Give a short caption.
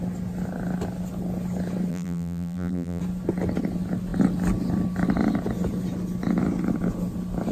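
Young kitten purring steadily while it is stroked.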